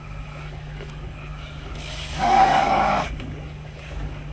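Steady low hum of the boat's engines, with a short, drawn-out bleat-like cry, likely a person straining, lasting under a second about halfway through.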